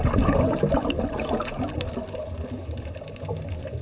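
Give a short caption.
Scuba diver's regulator breathing heard underwater through a GoPro's waterproof housing.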